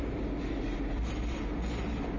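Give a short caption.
MTR Island Line M-Train pulling into the station. Its rumble grows as it approaches.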